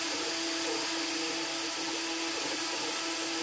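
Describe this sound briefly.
CNC milling machine spindle running at a steady speed, a constant whine over the noise of a small end mill engraving lettering into aluminium.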